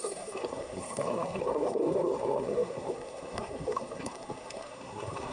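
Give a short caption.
Underwater sound heard through a camera housing: a steady muffled water noise.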